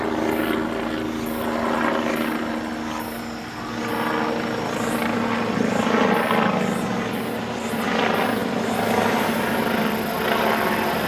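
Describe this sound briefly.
Diesel railcar pulling into the station: its engine running and changing pitch as it comes in and stops, with the rumble of wheels on the rails.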